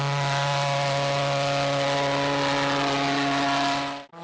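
Pulse jet engine of an RC model jet running with a loud, steady, low buzzing drone. It cuts out abruptly about four seconds in and comes back slightly higher in pitch, rising slowly.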